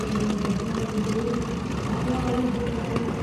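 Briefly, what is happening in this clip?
Twin radial piston engines of a North American B-25 Mitchell bomber running as it taxis, propellers turning, with voices in the background.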